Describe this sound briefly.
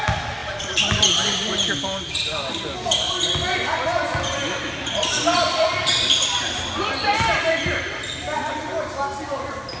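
A basketball bouncing on a hardwood gym court during live play, with many short knocks echoing in the large hall, over the voices of players and spectators.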